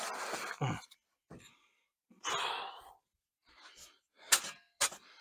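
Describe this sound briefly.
Bags of dry concrete mix being emptied into a slab form.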